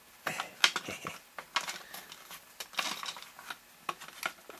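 Hands prying at and handling the plastic case of a GoTek floppy drive emulator to open it: irregular plastic clicks, taps and short scrapes.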